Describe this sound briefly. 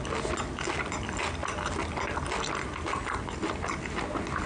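Close-up chewing and biting of a soft bread roll filled with chicken sausage and green pepper: a steady run of small wet, crunchy mouth clicks.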